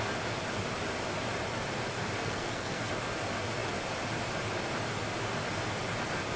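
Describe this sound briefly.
Steady rushing, water-like noise of slurry being pumped in an industrial sump by a heavy-duty submersible slurry pump.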